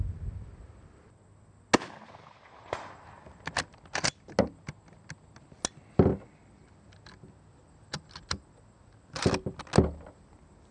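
Arisaka Type 38 bolt-action rifle firing a 6.5x50 Jap round about two seconds in, a sharp crack with an echoing tail. It is followed by a run of metallic clicks from the bolt being worked, a second loud bang near the middle, and more bolt clicks near the end.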